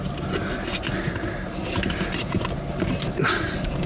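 Scattered plastic clicks and creaks as a suction-cup phone mount is tugged at on a car windshield, its sticky pad holding fast.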